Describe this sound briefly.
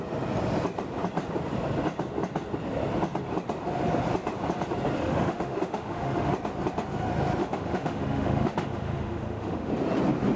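Seibu electric commuter trains passing at speed, steel wheels clattering over the rail joints.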